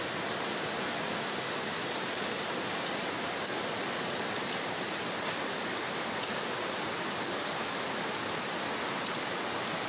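Steady rush of flowing stream water, with a few faint sharp clicks scattered through it.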